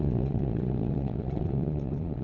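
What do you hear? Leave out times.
Motorcycle engine running at trail speed on a rough dirt track, its note rising and falling a little with the throttle, with some clatter from the ride over the stony ground.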